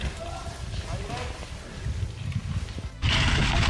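Low rumbling with a faint voice, then about three seconds in a sudden switch to loud, steady wind and tyre noise from a mountain bike rolling down a leaf-covered dirt trail.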